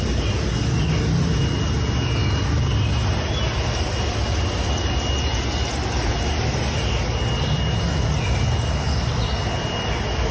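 Outdoor ambience: a steady low rumble with a thin, high, steady whine that comes and goes.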